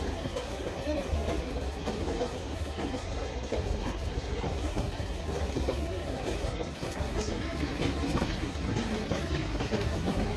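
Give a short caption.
O scale model trains rolling along outdoor track, a steady noise of wheels running over the rails.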